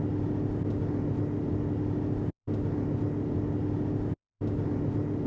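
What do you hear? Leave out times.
A motorboat's engine running steadily at cruising speed, with a rush of wind and water noise.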